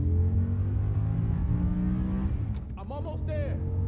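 A car engine accelerating hard, its pitch climbing steadily for about two and a half seconds. In the last second, wavering higher-pitched sounds join it.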